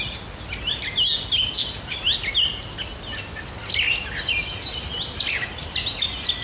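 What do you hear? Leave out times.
Many small birds chirping and twittering without pause, a dense chorus of short high calls over a low steady rumble.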